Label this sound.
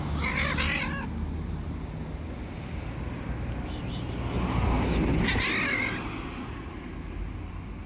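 cat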